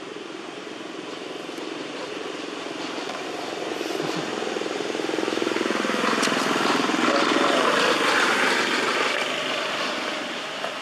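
A passing engine: a steady drone that grows louder to a peak a little past the middle, then fades away.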